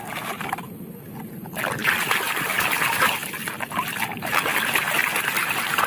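A plastic toy truck being swished by hand through a muddy puddle: splashing and sloshing of water, growing loud about one and a half seconds in as the toy is washed.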